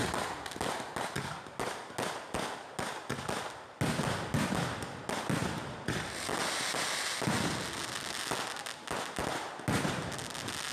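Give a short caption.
Fireworks going off.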